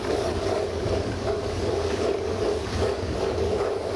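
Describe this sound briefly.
Narrow-gauge steam train running: a steady rumble with irregular clicks and knocks of the wheels and wagons on the track.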